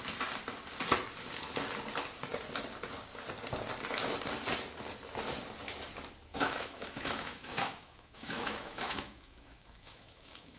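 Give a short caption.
Kraft-paper padded mailer being crumpled and torn open by hand.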